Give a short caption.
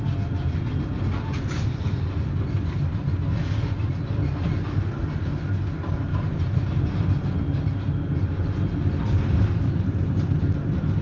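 Tram running along street track, heard from the rear of the car: a steady low rumble of wheels and motors.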